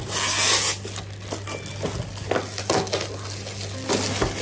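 Metallic foil and paper gift wrap being ripped and crumpled by hand: a hissing tear near the start, then scattered crinkles and crackles.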